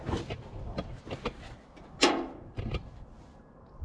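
Scattered light clicks and knocks from handling the controls of a Farmall 504 tractor before starting it, with one louder, briefly ringing clank about two seconds in.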